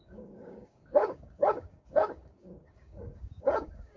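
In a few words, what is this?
dog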